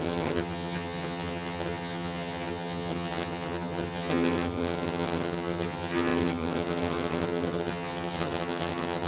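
Aerial fireworks shells bursting, with repeated sharp cracks over a dense continuous rumble of reports.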